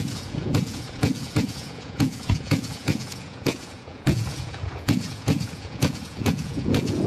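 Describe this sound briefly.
Daylight aerial fireworks: a loud hissing rush in three long stretches.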